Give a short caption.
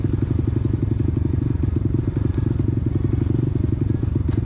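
A 140 cc four-stroke pit bike engine runs through a Scalvini exhaust while being ridden.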